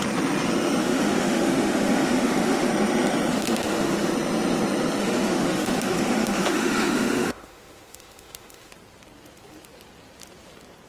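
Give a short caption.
Handheld gas blowtorch lighting oil-soaked charcoal.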